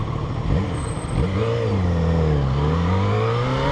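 Yamaha XJ6 motorcycle's 600 cc inline-four idling, then two quick throttle blips about a second in. The revs dip and then climb steadily as the bike pulls away from a standstill.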